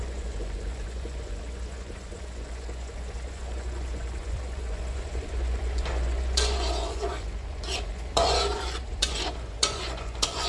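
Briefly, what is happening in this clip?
Blended chili spice paste sizzling as it fries in a wok, with a metal spatula scraping and stirring through it. There are two spells of quick stirring strokes.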